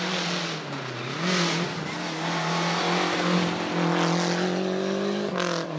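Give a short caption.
Lancia Delta HF Integrale Group A rally cars' turbocharged four-cylinder engines revving hard, the pitch climbing and falling repeatedly as they accelerate and shift through the gears past the microphone, with sharp pops in between.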